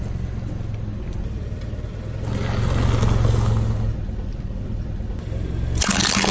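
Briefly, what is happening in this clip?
A car tyre rolling over and crushing crunchy food.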